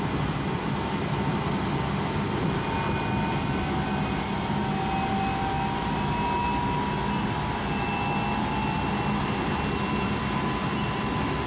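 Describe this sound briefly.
Tobu 9050 series electric train running, heard from inside the passenger car: a steady rumble of wheels on rail with thin steady whines from its Toyo Denki GTO-thyristor inverter traction drive.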